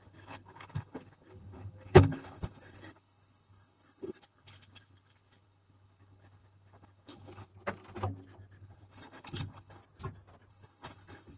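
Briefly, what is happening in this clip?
Drum hardware being handled during kit setup: scattered quiet clicks, knocks and scrapes as the snare, stands and cymbals are set in place.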